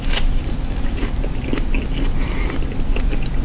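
A person chewing a bite of flatbread pizza with a tough, chewy crust: faint wet mouth sounds with a few soft clicks.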